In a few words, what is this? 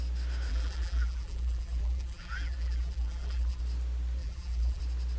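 pencil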